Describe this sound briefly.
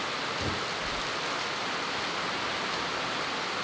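Heavy rain falling on a sheet-metal building roof during a storm: a steady, even hiss.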